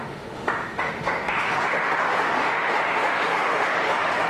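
Audience applauding: a few scattered claps, then full, steady applause from about one and a half seconds in.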